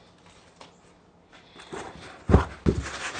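A cardboard shipping box being handled: after a quiet start, rustling and a few dull thumps from about halfway in as hands reach into the box.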